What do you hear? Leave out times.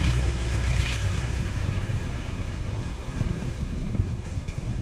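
A CC 206 diesel-electric locomotive hauling a passenger train passes slowly.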